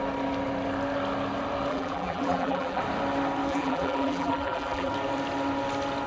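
Radio-controlled model boats running on the water: a steady motor whine made of several held tones, over the wash of the water.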